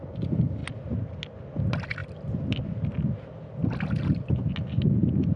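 Wind buffeting the microphone, with scattered light clicks and clinks of rough quartz and amethyst crystals knocking together as they are handled.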